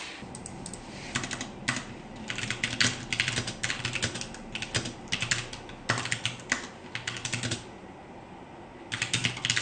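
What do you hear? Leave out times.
Mechanical keyboard with newly fitted keycaps being typed on fast.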